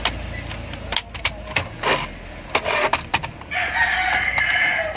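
Sharp plastic clicks and knocks as a car's AC control panel and its wiring connectors are handled and fitted. The loudest click comes about a second in. About three and a half seconds in, a rooster crows for about a second and a half.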